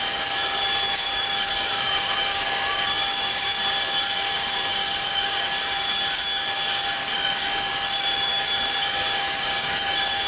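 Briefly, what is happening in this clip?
CNC router spindle running at a steady high whine while its bit cuts into a wood panel, with a wavering tone that shifts in pitch as the machine moves.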